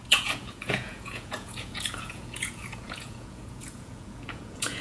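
A person chewing food close to the microphone, faint, with a few scattered short wet clicks.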